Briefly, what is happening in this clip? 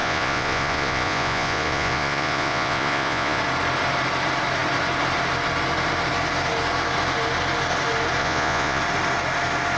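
Truck-mounted borewell drilling rig running steadily: an unbroken engine drone at constant speed with a steady whine over it.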